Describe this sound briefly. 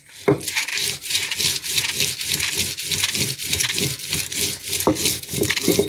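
Stone roller of a Kerala grinding stone (ammikkallu) worked rapidly back and forth over grated coconut and ground chillies on the flat stone slab: rhythmic stone-on-stone grinding and scraping strokes.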